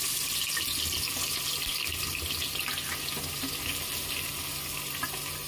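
Sliced onions frying in hot oil in a pressure cooker: a loud sizzle full of small crackling pops that slowly eases as the onions settle into the oil.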